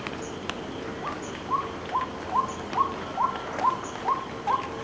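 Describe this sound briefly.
White-breasted waterhen calling.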